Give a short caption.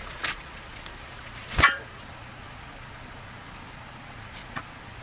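Scattered light clinks of a spoon and metal serving platters being handled.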